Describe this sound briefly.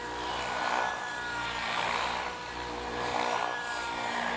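Freya 90 model helicopter's small glow-fuel engine running at high revs with a steady whine.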